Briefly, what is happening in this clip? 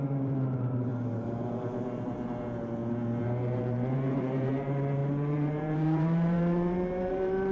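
Two-stroke racing kart engine heard onboard at racing speed.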